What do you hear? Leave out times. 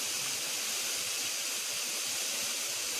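Garden hose spray nozzle hissing steadily as its jet of water hits the water in a plastic kiddie pool.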